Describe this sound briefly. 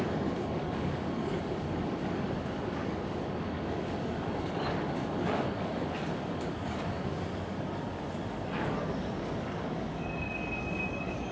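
Freight cars, mostly covered hoppers, rolling slowly through a rail yard: steady wheel-on-rail rumble with occasional clicks over rail joints.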